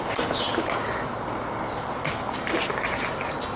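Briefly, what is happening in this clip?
Light handling sounds of a vinyl skin being pressed and smoothed by hand onto a laptop's palm rest: scattered small clicks and taps.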